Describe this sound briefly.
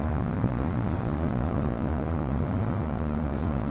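Steady outdoor city background noise: an even low rumble with a faint steady hum.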